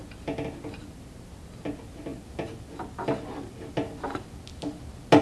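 Light, irregular clicks and taps of plastic and metal parts as a fuel pump module's flange is worked down its long guide bolts onto the lower pump assembly, with a slightly louder tap near the end.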